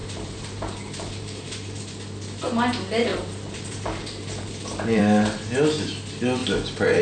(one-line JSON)
{"title": "Penryn, Cornwall, UK - Breakfast at St Gluvias st", "date": "2013-02-27 13:12:00", "description": "Sittin in our kitchen, cooking Sausage n egg Sandwiches mmmmm", "latitude": "50.17", "longitude": "-5.10", "altitude": "9", "timezone": "Europe/London"}